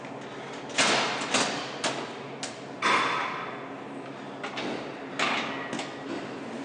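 Plate-loaded 45-degree leg press sled, loaded with iron plates, clanking and knocking as it is unracked and starts moving on its rails: several sharp metal knocks at uneven spacing over a steady background hum.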